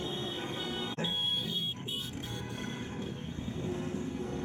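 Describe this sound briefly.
Many vehicle horns sounding together in a long, steady chorus over the engine and traffic noise of a passing column of cars and motorcycles.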